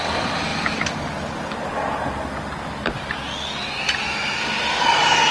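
Electric RC car's 15-turn 540 brushed motor and drivetrain whining as it is driven, the pitch rising and falling with the throttle and loudest near the end. One sharp click about two and a half seconds in.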